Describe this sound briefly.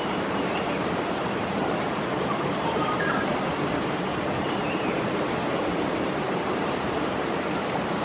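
Outdoor natural ambience: a steady hiss of background noise with many short, high bird chirps and calls scattered throughout.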